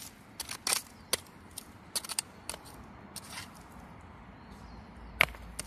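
Small hand hoe scraping and chopping into dry, stony soil: a run of short scrapes and knocks, bunched in the first second and a half, with the sharpest knock about five and a half seconds in.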